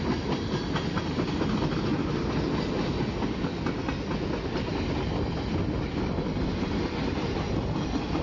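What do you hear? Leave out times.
Freight train of tank cars and boxcars rolling past close by: a steady rumble of steel wheels on rail, with rapid clicking as the wheels cross the rail joints.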